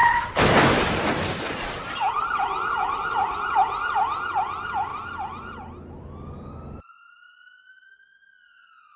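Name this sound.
siren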